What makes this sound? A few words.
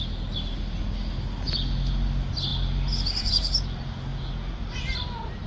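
bird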